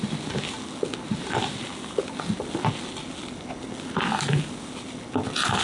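Spatula folding sifted flour into whipped egg sponge batter in a glass bowl: soft wet squelches and light scrapes against the glass, repeated stroke after stroke, with a couple of louder strokes in the last two seconds.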